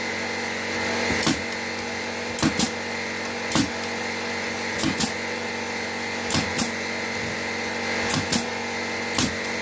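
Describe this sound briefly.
Pneumatic brad nailer firing nails into half-inch wooden boards: about eighteen sharp shots at irregular intervals, some in quick pairs. A steady mechanical hum runs underneath.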